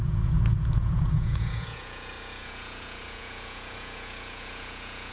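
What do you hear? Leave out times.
Fishing boat running fast under outboard power: a loud low engine drone with wind buffeting the microphone.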